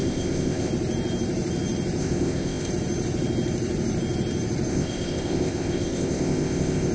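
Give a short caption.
Electric arc welding on a large steel pipe: a steady buzzing arc over a constant hum, with no break in level.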